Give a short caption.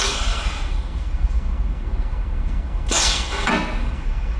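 JLYE-10T hydro-pneumatic riveting press cycling on the foot pedal.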